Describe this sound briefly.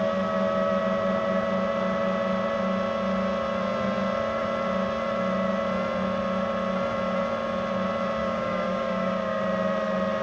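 FPV quadcopter's brushless motors whining steadily in cruise: several steady tones at once.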